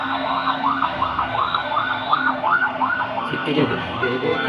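Motorcade escort siren wailing in a fast rising-and-falling cycle, about three sweeps a second, with a steady low hum beneath it and a brief louder burst near the end.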